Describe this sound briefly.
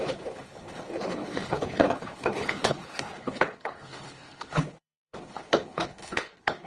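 Irregular rustling, scraping and light clicks of hands feeding wires through the rubber grommet at a car's tailgate hinge and moving the plastic trim panel.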